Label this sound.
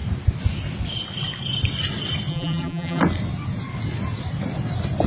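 insects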